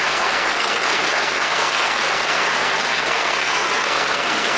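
Studio audience applauding steadily, with a faint low hum underneath.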